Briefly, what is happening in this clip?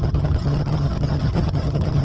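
Harley-Davidson Road King's V-twin engine running steadily at highway cruising speed, heard from on board the bike.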